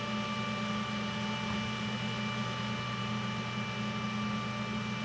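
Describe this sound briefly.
Caterpillar 355 telehandler's diesel engine running at idle.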